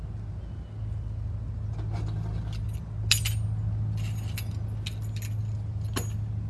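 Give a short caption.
Light metallic jingling and a few sharp clicks, over a steady low hum.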